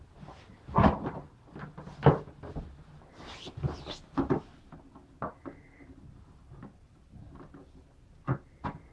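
Irregular knocks, taps and clatter of hard plastic as a baby pats and handles a canister vacuum cleaner that is not running.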